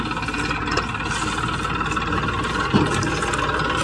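Eicher 380 tractor's diesel engine running steadily as the tractor drives forward, with a couple of light knocks from the rig.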